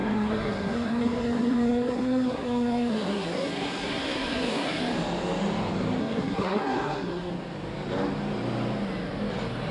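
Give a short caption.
Vintage diesel semi-truck tractors pulling away one after another, their engines revving up and dropping back as they shift through the gears.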